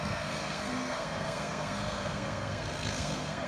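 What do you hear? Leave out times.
Four-engine Airbus A340's jet engines running at taxi power as the airliner taxies and turns: a steady whine over a rumble.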